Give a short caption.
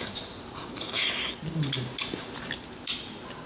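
Scattered sharp clicks and snaps of crab and shellfish being handled and eaten.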